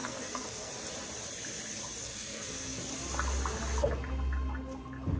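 Kitchen faucet running in a steady stream into a plastic bowl, shut off about three and a half seconds in. A low hum follows, with a single knock near the end.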